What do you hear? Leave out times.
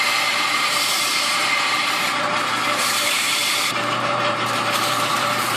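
Bench Pro 4x32 belt sander running steadily while a steel blade blank cut from a reciprocating saw blade is ground against its belt.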